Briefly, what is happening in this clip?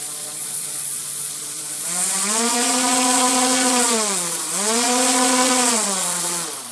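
Small brushless motor driven through an ESC, its speed set by turning the servo tester's knob.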